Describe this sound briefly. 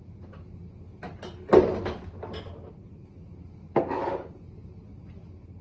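Kitchen handling noises as food jars and containers are taken from the refrigerator and set on the stone countertop.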